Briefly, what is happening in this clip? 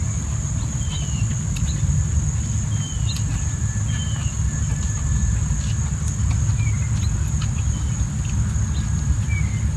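A steady high insect drone throughout, with scattered short falling bird chirps, over a constant low rumble.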